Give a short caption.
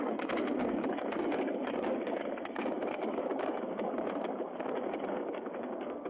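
Noise of a large crowd: many voices clamouring at once.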